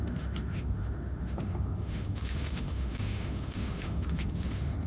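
Soft rustling of paper washi tape being pulled off its roll and handled over a planner page, with a few faint light clicks in the middle.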